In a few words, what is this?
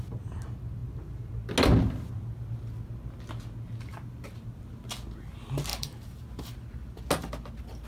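car hood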